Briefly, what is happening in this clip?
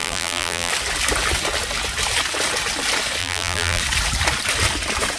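Fountain water running and splashing over granite stone.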